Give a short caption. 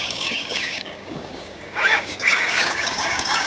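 Fishing reel being wound in, a zipper-like whirring in two spells.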